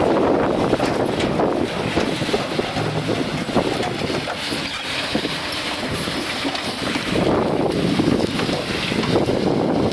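Heavy machinery running: a tracked excavator working a pile of broken concrete rubble, with mobile screening plants behind it. Strong wind buffets the microphone throughout, and small knocks and scrapes of rubble come through.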